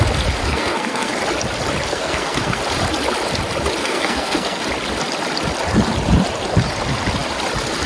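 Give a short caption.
Steady rushing of a shallow, fast mountain creek pouring over rocks in a riffle.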